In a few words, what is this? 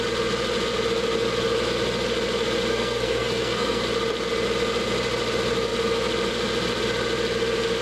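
metal lathe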